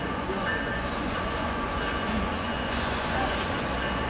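Approaching CSX freight train led by a GE ES44AH diesel locomotive, its engine giving a steady low rumble.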